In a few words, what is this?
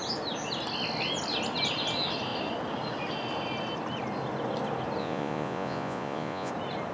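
birds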